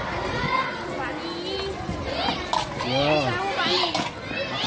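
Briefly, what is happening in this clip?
Schoolchildren's voices calling and chattering over one another in high, rising-and-falling tones, with a lower voice among them.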